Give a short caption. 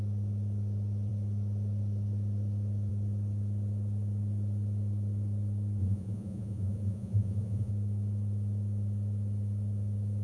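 Steady drone of a C-130 Hercules's turboprop engines and propellers in cruise, heard from inside the cabin.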